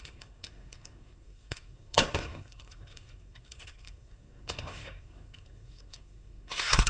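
Plastic and metal clicking and clacking from a Spotnails 15-gauge composite finish nailer's magazine as a strip of plastic composite nails is handled and slid into it. Scattered light clicks are broken by a louder clatter about two seconds in and the loudest clacks near the end.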